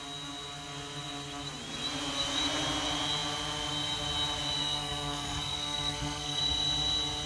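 Large multirotor drone in flight, its propellers and motors whining with several steady tones. About two seconds in, the pitch dips briefly and then climbs back as the motors change speed.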